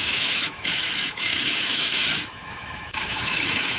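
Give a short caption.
Hand-held turning chisel cutting into a log blank spinning on a homemade belt-driven wood lathe: a steady scraping hiss of shavings peeling off the wood.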